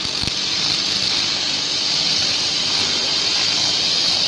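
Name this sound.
brush cutter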